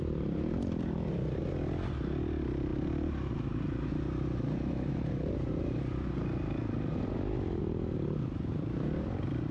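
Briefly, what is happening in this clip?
KTM 350 XC-F dirt bike's single-cylinder four-stroke engine running hard off-road, its pitch rising and falling with the throttle.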